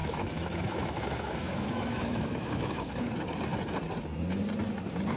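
Remote-controlled monster truck's diesel engine revving up and down again and again, its pitch rising and falling, as the giant tyres climb onto and crush a small pickup truck.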